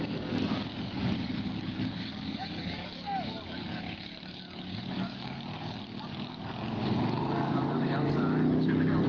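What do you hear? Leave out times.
Motor vehicle engines running, with people's voices over them.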